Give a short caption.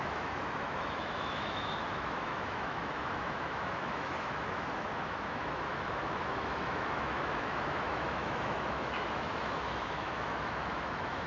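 City road traffic: many cars and buses blending into one steady, even noise, with no single vehicle standing out.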